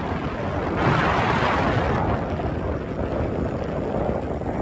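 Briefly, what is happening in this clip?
Wind rushing over the microphone and road noise from a moving vehicle, loud and unsteady.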